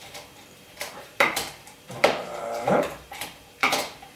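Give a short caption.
A muddler pounding and grinding pineapple chunks and cracked coffee beans in the bottom of a cocktail shaker, pressing the juice out of the fruit. It makes irregular knocks and squishy crunches.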